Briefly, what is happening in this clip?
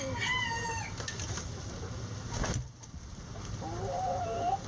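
Backyard chickens clucking and calling on and off.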